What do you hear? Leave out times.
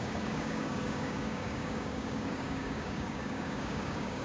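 Horizontal hydraulic baler running with steady machine noise.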